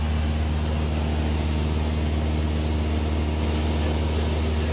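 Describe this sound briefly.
Light aircraft's engine and propeller running steadily in flight, heard inside the cabin: a loud, even, low drone with several steady tones above it.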